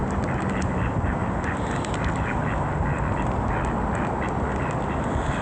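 Ducks quacking in a run of short calls, thickest about a second or two in, over a steady low background rumble.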